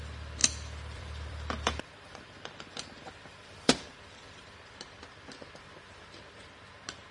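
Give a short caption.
Small metallic clicks and taps of a Phillips screwdriver on the accelerator pump cover screws of a Honda N600 carburetor.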